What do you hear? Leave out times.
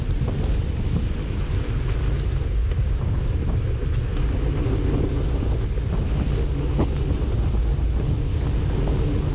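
Wind buffeting a GoPro microphone on a moving bicycle: a loud, steady low rumble, broken by scattered clicks and knocks.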